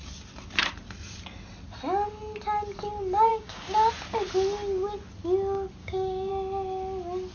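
A child singing a tune in long held notes, starting about one and a half seconds in, with the longest note held near the end. A short papery rustle comes about half a second in and again near the middle.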